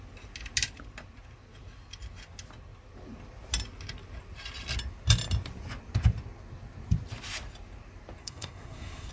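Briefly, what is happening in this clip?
Parts of an EDgun Matador air rifle being handled and fitted into its metal frame by hand: scattered clicks, taps and rubbing.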